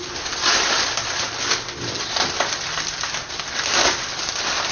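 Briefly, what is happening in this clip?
Plastic bubble wrap crinkling and rustling as it is pulled and torn open by hand, with many short crackles.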